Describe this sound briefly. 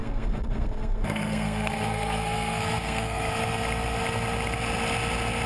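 Racing sidecar outfit's engine running at a steady high pitch, its note holding nearly level and sagging slightly.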